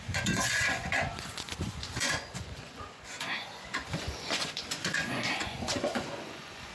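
A metal tire iron clanking and scraping against a steel wheel rim as it is worked around a manual tire changer to pry the tire bead off the rim. The clanks come irregularly, with the sharpest about a third of the way in.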